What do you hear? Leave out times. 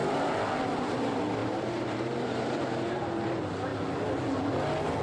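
A pack of dirt late model race cars' V8 engines running at racing speed around a dirt oval, their engine notes rising and falling as the cars accelerate and lift for the turns.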